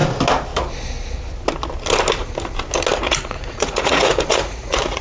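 Metal hood-strut bracket, bolts and hand tools being handled and adjusted: irregular clusters of sharp clicks and clinks, the loudest in the second half.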